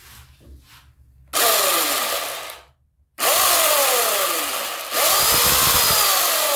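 Sun Joe 14-inch 9-amp electric chainsaw running free with no wood, the trigger squeezed three times. Each burst starts sharply, then sinks in pitch and level. The last burst is the longest.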